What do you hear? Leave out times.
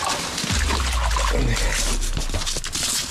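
A trout splashing and thrashing as it is pulled up out of an ice-fishing hole, with water splashing and dripping in a run of quick, irregular wet slaps and crackles.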